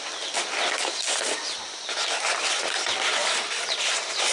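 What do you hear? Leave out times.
Large fresh green leaves rustling and crackling as they are handled and pinned together with small stick splinters, in irregular short crackles and clicks.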